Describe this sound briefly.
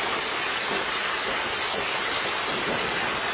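Steady heavy rain falling during a thunderstorm, an even hiss picked up by a Nest outdoor security camera's microphone.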